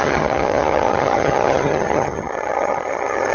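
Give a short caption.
Train passing close by.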